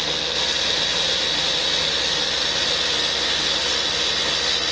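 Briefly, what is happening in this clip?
Excavator-mounted self-contained rock drill attachment drilling into rock: a loud, steady mechanical din with a hiss of flushing air.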